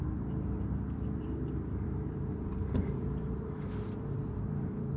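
Steady mechanical hum with several even tones underneath, and a single light metallic click about three seconds in as a dial indicator is set against a lathe chuck.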